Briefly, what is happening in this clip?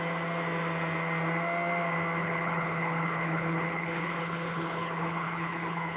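Electric mixer-grinder motor running at a steady speed with a constant hum, blending a milkshake.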